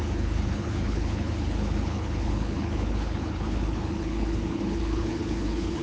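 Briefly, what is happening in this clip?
A motor running steadily: a loud, low mechanical drone with a slow throb.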